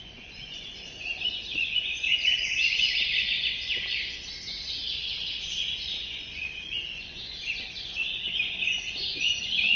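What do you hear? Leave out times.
A chorus of songbirds singing at once.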